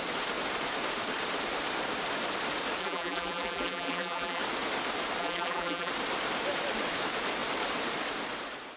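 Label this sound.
hiss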